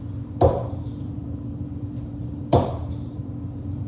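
Two steel-tip darts striking a Prodigy bristle dartboard, each a sharp, short thud, about two seconds apart.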